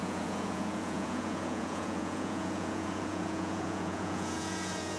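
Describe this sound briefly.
Tigercat LX 830 C feller buncher's diesel engine running steadily.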